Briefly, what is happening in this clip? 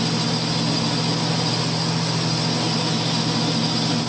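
Metal lathe running steadily through a turning cut on a spinning workpiece under flood coolant: a constant machine hum with the hiss of cutting and coolant over it.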